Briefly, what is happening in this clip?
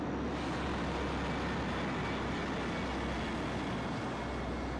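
Heavy truck traffic: a large truck's engine and tyres passing close.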